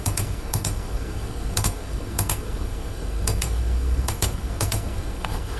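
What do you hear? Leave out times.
Sharp clicking at a computer as items are clicked through in the software.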